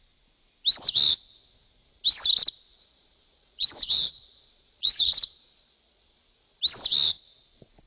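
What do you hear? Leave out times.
Eastern phoebe singing.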